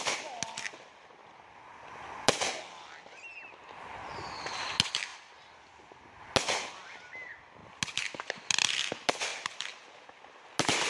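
Consumer aerial fireworks going off: sharp bangs of shells bursting at irregular intervals, with a quick run of several bangs about eight and a half seconds in. A hissing launch is heard around four and a half seconds in.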